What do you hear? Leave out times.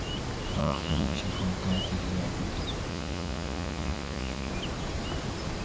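Outdoor meadow ambience: a faint steady background noise with scattered short, high chirps of small birds calling in the distance.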